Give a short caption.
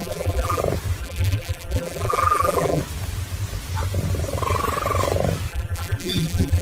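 Domestic cat purring steadily.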